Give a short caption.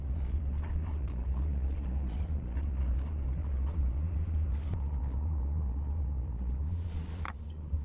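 A knife blade scraping along a split of dry wood, carving curled shavings for a feather stick.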